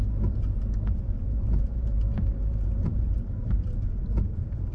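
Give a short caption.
Car driving, heard from on board: a steady low rumble of engine and road noise.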